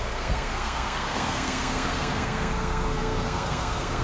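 Steady road traffic noise: the even hiss and rumble of cars and vans moving along a busy road.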